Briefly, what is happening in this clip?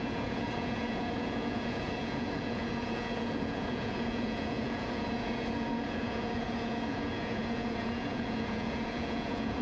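A long freight train of coal hopper cars rolling past at close range, its wheels and cars making a loud steady rumbling clatter. A constant pitched ringing runs over it the whole time.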